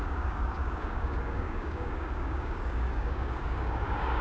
V Drago, Maribor, Slovenia - barking versus bleating
grazing, barking, bleating, coughing, croaking